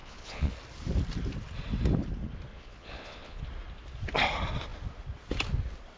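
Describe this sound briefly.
Footsteps tramping over felled branches and brash.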